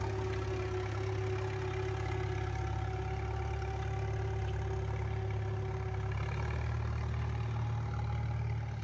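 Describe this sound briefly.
Farmall BN tractor's four-cylinder engine running loudly as the tractor is driven off, a deep note from its exhaust stack.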